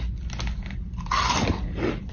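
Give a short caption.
Biting into and chewing a crunchy Flamin' Hot Cheetos pepper puff dosed with hot sauce.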